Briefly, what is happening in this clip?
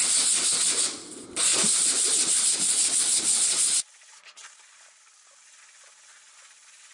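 150-grit sandpaper wrapped around a sanding block rubbed in quick back-and-forth strokes over the face of a laser-cut wooden kit sheet.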